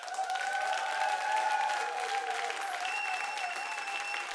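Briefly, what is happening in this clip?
Studio audience applauding a comedian's entrance.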